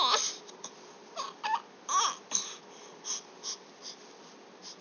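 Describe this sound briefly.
Baby vocalizing around a pacifier.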